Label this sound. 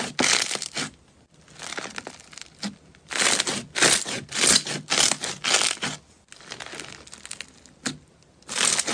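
slime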